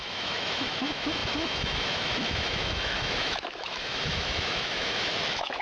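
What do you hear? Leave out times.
Water in a small basin splashing and sloshing as a cat paws into it, swiping after fish, with several brief sharp splashes over a steady noisy background. A faint steady high tone sits behind it.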